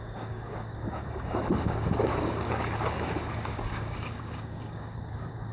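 Open water lapping, with wind rumbling on the microphone and a few soft thumps about two seconds in.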